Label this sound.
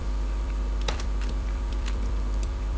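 computer mouse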